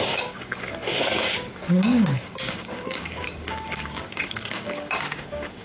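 Spicy whelk noodles slurped in two quick pulls near the start, with chopsticks clicking and scraping against glass bowls throughout, and a short hummed 'mm' about two seconds in.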